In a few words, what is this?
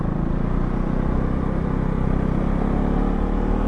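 motorcycle engine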